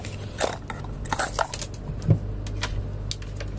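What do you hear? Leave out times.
A few sharp clicks and light knocks of handling, scattered over a steady low hum.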